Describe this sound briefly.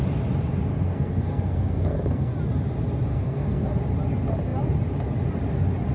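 Jet airliner cabin noise during takeoff: the engines at takeoff power give a loud, steady rumble.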